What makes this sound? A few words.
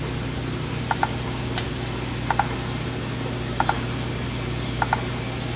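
computer click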